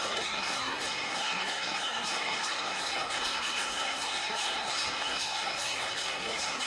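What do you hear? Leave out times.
A protest crowd banging pots and pans (a cacerolazo): a dense, continuous clatter of many metal strikes with a steady metallic ringing over it.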